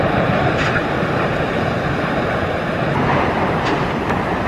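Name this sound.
volcano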